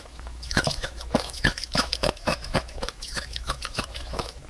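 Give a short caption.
Close-miked crunching and chewing of powdery soft ice dusted with matcha powder: a dense, irregular run of crisp crunches over a steady low hum.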